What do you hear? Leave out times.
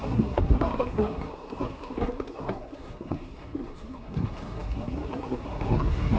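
Mountain bike riding fast down a dirt forest singletrack: tyres rolling over earth and roots, with the bike rattling and knocking over bumps and wind rushing on the microphone.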